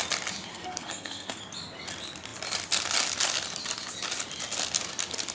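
Thin plastic wrapper of a saline infusion set crinkling and rustling as it is cut open and handled and the clear tubing is pulled out, in irregular crackles with a louder stretch about two and a half seconds in.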